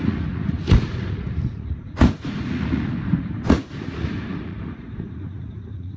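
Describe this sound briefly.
Aerial firework shells bursting.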